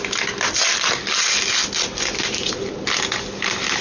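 Plastic inner pouch of Jell-O instant vanilla pudding mix crinkling as it is handled and emptied into a bowl of dry cake mix, in an irregular run of crackles.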